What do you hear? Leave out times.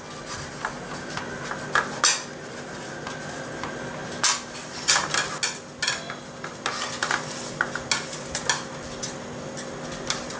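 A metal cake pan knocking and clicking irregularly on the counter as dough is pressed and spread in it by hand, with fingers and a held rim rattling the pan, over a steady low hum.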